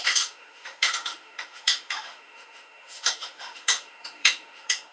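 Sharp light metallic clicks and clinks, about eight to ten at irregular spacing, from parts of a Super 8 film projector's mechanism being handled during a repair.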